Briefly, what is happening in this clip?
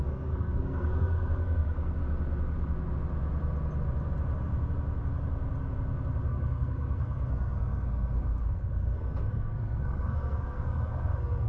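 Volvo VNL semi truck's diesel engine and road noise while driving, a heavy, steady low drone whose pitch drifts up and down as engine speed changes. A few faint clicks sound over it.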